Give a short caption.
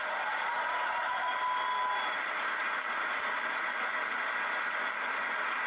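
A large audience applauding.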